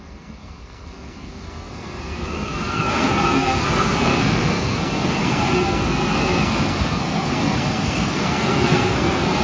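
Frecciarossa 1000 high-speed electric train approaching and running past close alongside the platform. The sound builds over the first few seconds into a steady rush of wheels on rail, with a faint whine above it.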